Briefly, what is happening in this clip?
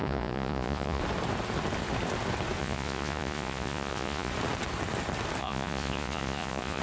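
Heavy rain bucketing down onto a lake's surface and its muddy bank, a steady even hiss.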